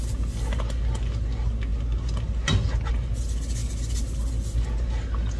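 Pepper shaker being shaken over a pan, giving a faint, fast scratchy ticking, with one sharp click about two and a half seconds in.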